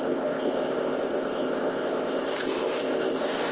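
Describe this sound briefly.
Crickets chirping steadily at night in an even, pulsing high trill, over a steady low hum.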